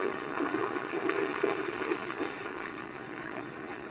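Lake water splashing and churning as a German Shepherd wades through it, busiest in the first two and a half seconds.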